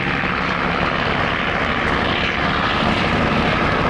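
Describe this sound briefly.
Large engine running steadily with a constant low drone.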